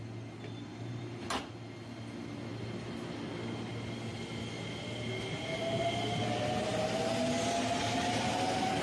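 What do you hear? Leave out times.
JR 205-series electric train pulling away from a station platform.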